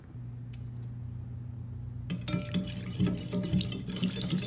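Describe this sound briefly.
Small wire whisk beating a liquid vinaigrette in a glass bowl.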